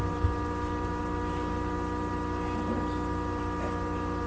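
Steady electrical hum at several fixed pitches, with a few soft low thumps in the first half second.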